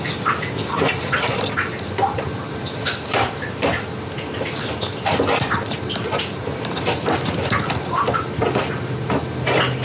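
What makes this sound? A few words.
knife on board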